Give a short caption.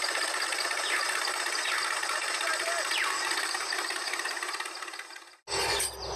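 A dense, steady outdoor hiss with bird chirps.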